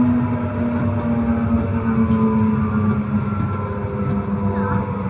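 Tram's electric traction motor whining steadily over the rumble of wheels on rails, heard from inside the car. The whine slowly falls in pitch as the tram eases off speed.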